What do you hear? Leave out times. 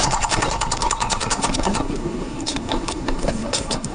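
Ratchet wrench clicking in quick, even runs as the small bolts holding the clutch cable to the firewall are backed out, with a few single clicks and knocks between runs.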